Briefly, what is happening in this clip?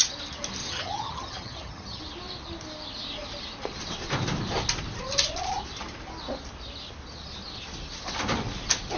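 Red-crested turacos stirring in an aviary against near silence.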